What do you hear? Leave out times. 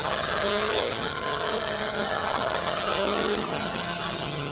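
Yamaha Banshee's twin-cylinder two-stroke engine revving hard under throttle while the quad is wheelied.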